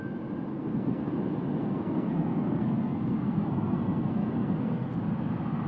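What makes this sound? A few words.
jet airliner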